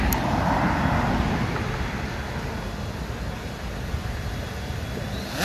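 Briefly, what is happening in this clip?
Cars passing on the road.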